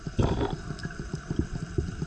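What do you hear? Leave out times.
Underwater water noise picked up by the diver's camera.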